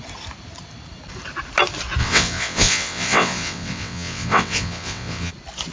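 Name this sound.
knocks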